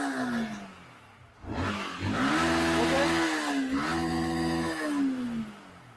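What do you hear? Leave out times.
Yamaha R15 motorcycle's single-cylinder engine started and revved in repeated blips, the pitch rising and falling. It drops back for a moment.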